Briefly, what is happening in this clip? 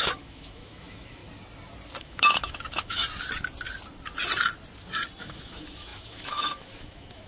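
Metal wire birdcage clinking and rattling in short, irregular bursts as a parrot grips and moves on its bars.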